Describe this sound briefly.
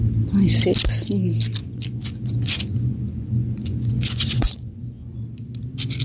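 Australian 50-cent coins clinking against each other as they are handled and sorted one by one: a scatter of small sharp metallic clicks.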